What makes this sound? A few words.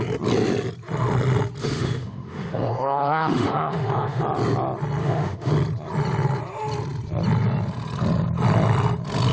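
tiger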